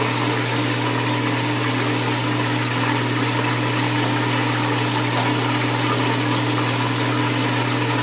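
Turtle tank's water filter running: a faint, steady hum with a soft wash of moving water.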